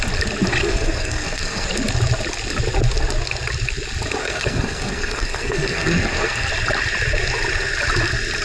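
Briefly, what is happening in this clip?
Underwater water sound heard at a snorkeler's submerged camera: a low rumble and irregular gurgling water movement, with many small scattered clicks.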